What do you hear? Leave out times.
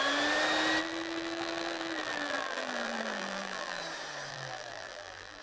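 Vintage Fein ASG 658 electric tapper's 540-watt motor switched on.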